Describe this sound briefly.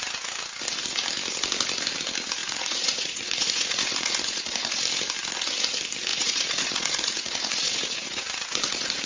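Beetle sound: a dense, rapid crackling and clicking that keeps going without a break.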